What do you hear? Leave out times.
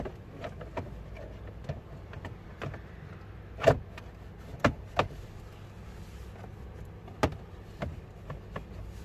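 Scattered clicks and knocks of a car's plastic lower dashboard cover being fitted back under the steering column, over a steady low hum.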